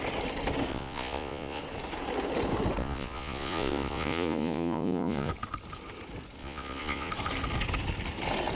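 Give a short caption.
Mountain bike riding fast down a trail: wind rushing over the microphone, with tyre rumble and rattles and knocks from rough ground.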